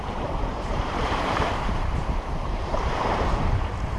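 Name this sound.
ocean waves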